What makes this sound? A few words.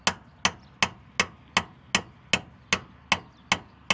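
hammer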